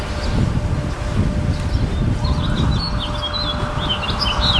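Birds chirping in short, high calls over a steady low rumble.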